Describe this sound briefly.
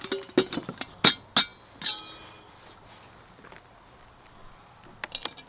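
Sharp metal clinks, one with a brief ring, as a metal kettle is handled and set down.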